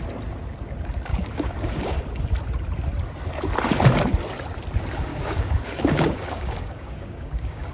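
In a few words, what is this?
sea waves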